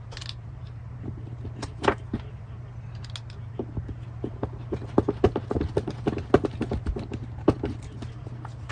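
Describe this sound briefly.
Scattered clicks, taps and knocks of an IKEA MICKE flat-pack desk being put together by hand: boards and small metal fittings handled.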